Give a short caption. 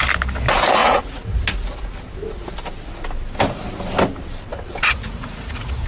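Mostly near silence.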